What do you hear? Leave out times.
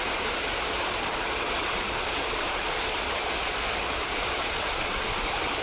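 Small, fast-flowing river rushing steadily over a shallow, broken-water run.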